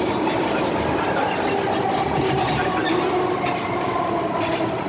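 MTR M-Train metro car running, heard from inside the car: steady rail and running noise with the train's electric traction whine, two tones that drift slowly down in pitch.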